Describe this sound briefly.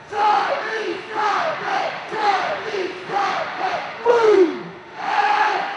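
A cheer squad shouting a rhythmic chant in unison, some of it through megaphones, over crowd noise.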